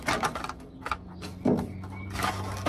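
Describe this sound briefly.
Handling noise from an EVA foam decking sheet being shifted into place on an aluminium boat floor: rubbing and rustling with scattered light knocks.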